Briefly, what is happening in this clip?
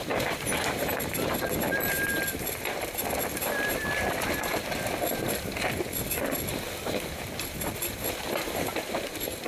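Mountain bike running down a rough forest singletrack, with tyres rolling over dirt, roots and rocks. The bike rattles and knocks irregularly over the bumps, with a rushing noise that swells and fades with speed.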